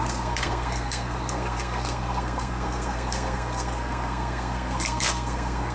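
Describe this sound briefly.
Foil Pokémon trading-card booster pack being handled and torn open, a few faint crinkles and clicks over a steady low hum.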